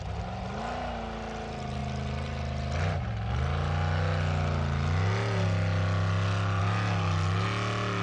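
Engine of an unlimited-class Formula Offroad buggy working hard on a steep loose gravel climb, its revs dropping and rising again and again as the spinning tyres bite and slip.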